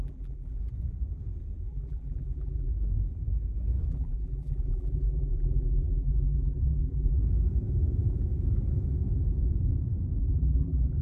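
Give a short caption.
Steady low rumble of a car's engine and tyres heard from inside the cabin while driving a rough, potholed road.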